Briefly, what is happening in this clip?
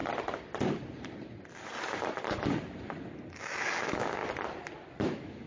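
Fireworks display.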